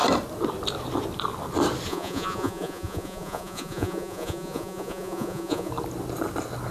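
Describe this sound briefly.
A person biting and chewing bone-in chicken eaten by hand, with a few short, sharp clicks.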